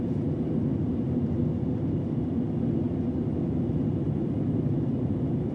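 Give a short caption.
Steady drone of a jet airliner's cabin in cruise: engine and airflow noise heard from inside, an even low rumble with a faint steady hum, unchanging throughout.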